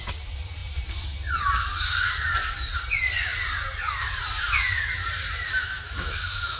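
Infant macaque crying: a string of about half a dozen high calls, each sliding downward in pitch.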